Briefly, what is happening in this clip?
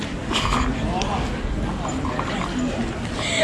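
Busy pedestrian-street ambience: a murmur of distant passers-by's voices over a steady low rumble.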